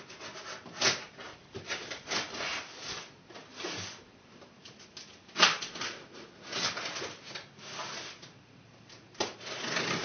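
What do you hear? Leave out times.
Hands picking, peeling and rubbing at the packing tape and flaps of a cardboard box: irregular scraping and tearing noises with a few sharper cracks.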